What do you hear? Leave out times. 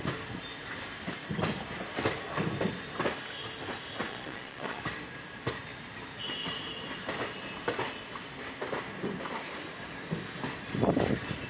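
Passenger train coach wheels clattering over rail joints and points as the train pulls slowly out of a station.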